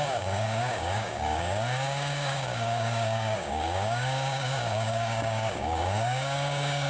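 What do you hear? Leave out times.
Two-stroke chainsaw cutting into a large tree trunk.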